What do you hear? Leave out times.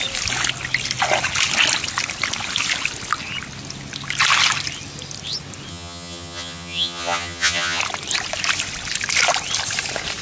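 Hands scooping and groping through shallow muddy water, with irregular splashing and squelching of wet mud.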